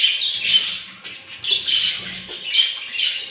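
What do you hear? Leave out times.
A colony of budgerigars chirping and warbling.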